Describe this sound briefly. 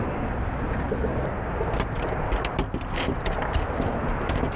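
A sheepshead flopping on a boat's fiberglass deck.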